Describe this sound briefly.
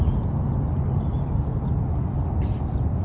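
Birds chirping faintly over a steady low rumble.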